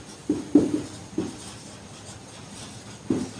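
Marker pen writing on a whiteboard: a few faint, short strokes in small clusters, with a pause of a second or two before a last stroke near the end.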